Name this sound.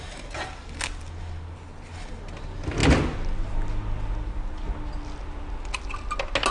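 thump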